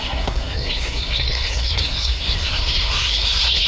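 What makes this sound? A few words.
birds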